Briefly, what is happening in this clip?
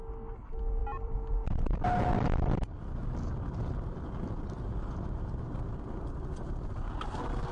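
Road and engine noise inside a moving car, with light evenly spaced ticks and two short horn-like beeps.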